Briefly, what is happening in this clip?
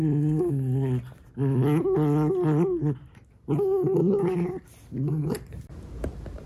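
Two Shiba Inu dogs play-growling while they wrestle.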